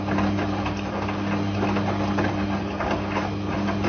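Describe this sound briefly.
Midea front-loading washing machine tumbling a wet load: a steady motor hum under the rustle and slosh of clothes and water turning in the drum.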